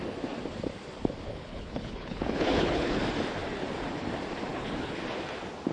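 Skis sliding and scraping over snow, with wind buffeting the microphone. The hiss swells louder for a few seconds from about two and a half seconds in.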